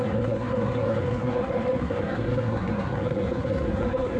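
Outdoor civil-defense warning siren sounding for a tornado warning: one long, steady wail that sags slightly in pitch, over a rumble of background noise.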